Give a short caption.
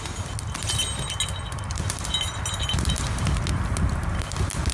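Wood campfire crackling and popping.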